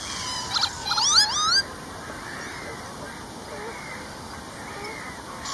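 Canada geese honking: a short flurry of clipped notes followed by several honks rising in pitch, about half a second in, and another flurry starting near the end, with quiet outdoor background between.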